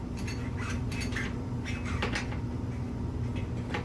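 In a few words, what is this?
tire iron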